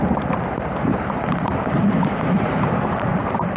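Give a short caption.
Kawasaki KLE 250 motorcycle riding through heavy rain: a steady rumble of wind and rain on the microphone, with many small taps of raindrops.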